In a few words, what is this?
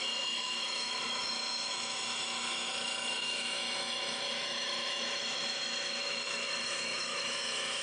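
bench grinder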